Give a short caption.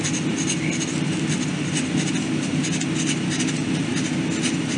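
Folded nib of a vintage 1950s Orienta fountain pen scratching across notebook paper in quick writing strokes: a faint, rapid run of short scratches.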